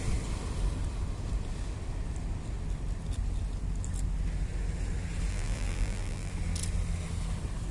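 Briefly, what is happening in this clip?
Wind on the microphone over small waves washing onto a sandy shore.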